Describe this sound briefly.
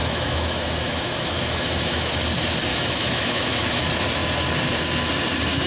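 Trains moving through a station, including an alex train's diesel locomotive.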